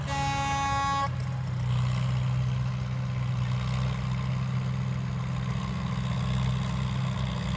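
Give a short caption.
Antique tractor engine running steadily under load while pulling a weight-transfer sled.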